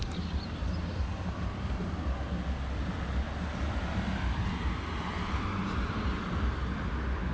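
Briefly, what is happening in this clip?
Wind rumbling over a handlebar-mounted GoPro's microphone as a road bicycle rolls along, with tyre and road noise underneath.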